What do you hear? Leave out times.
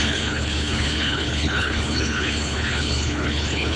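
A large flock of blackbirds calling from the treetops: many small chirps and chatters overlapping continuously.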